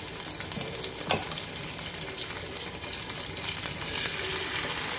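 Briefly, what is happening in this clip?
Masala-coated fish pieces sizzling in hot oil on a cast-iron dosa tawa: a steady frying hiss. A few sharp knocks and clicks come through it.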